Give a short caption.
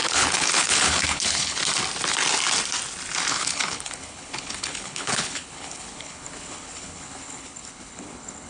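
Pot of water boiling with blocks of dried ramen noodles in it.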